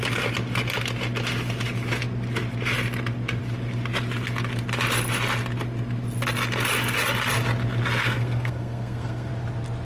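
Foil-lined plastic cereal pouch crinkling as it is torn open and handled, in irregular bursts, with dry cereal rattling inside. A steady low hum runs underneath.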